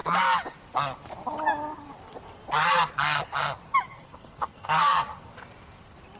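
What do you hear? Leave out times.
Domestic geese honking in many short calls, repeated irregularly and sometimes overlapping.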